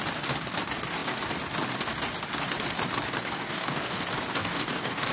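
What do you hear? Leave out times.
Rain pouring steadily onto leaves and pavement, an even hiss of many fine drops, with birds calling.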